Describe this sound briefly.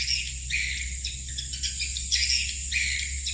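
Edible-nest swiftlets twittering: a dense, continuous run of short, quick chirps around a swiftlet house. A steady high insect-like whine runs beneath it.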